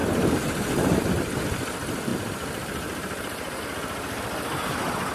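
Bajaj Pulsar RS200's single-cylinder engine idling steadily, heard from the rider's helmet.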